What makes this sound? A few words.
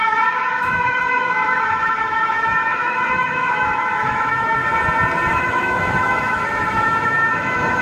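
siren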